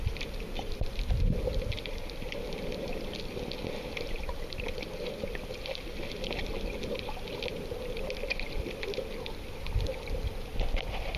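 Underwater audio from a snorkeler's camera: muffled water noise scattered with small clicks and crackles. It grows louder near the end with bubbling and splashing water.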